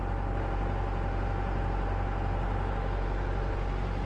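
Tractor engine running steadily, heard from inside the cab: a constant low hum with a thin, steady high whine over it that fades out near the end.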